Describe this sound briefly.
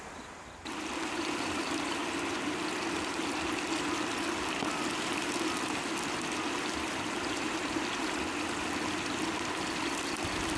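Peeled boiled eggs simmering in sauce in a wok.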